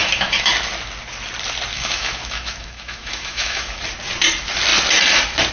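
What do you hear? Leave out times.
Scissors snipping at a plastic courier pouch in short clicks.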